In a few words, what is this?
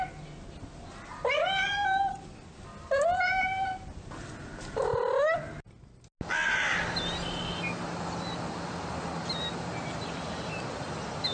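cat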